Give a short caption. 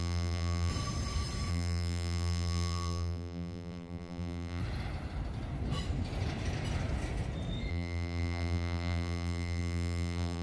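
Empty grain hopper cars of a freight train rolling past with a steady rumble of wheels on rail.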